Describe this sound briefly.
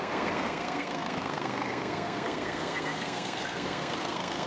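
Go-kart engines running at racing speed, a steady loud drone with whines that rise and fall as the karts accelerate and pass, inside a large hall.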